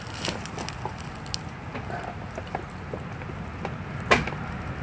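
A young Blue Bay Shepherd gnawing on a frozen-solid deer leg: faint scattered clicks of teeth on bone, with two louder sharp cracks near the end.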